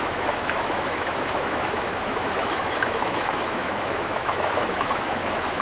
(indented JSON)
{
  "title": "TaoMi River, 桃米里, Puli Township - Stream",
  "date": "2016-04-20 11:03:00",
  "description": "Stream, Bird sounds\nZoom H2n MS+XY",
  "latitude": "23.94",
  "longitude": "120.92",
  "altitude": "474",
  "timezone": "Asia/Taipei"
}